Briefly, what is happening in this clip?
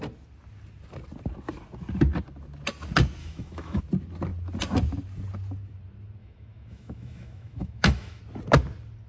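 Sharp clicks and knocks of a pickup's rear-cab trim being handled, the rear seat cushion and the under-seat storage compartment and its lid, over a low steady hum. The knocks come irregularly.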